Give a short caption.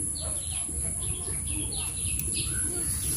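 Small birds chirping throughout.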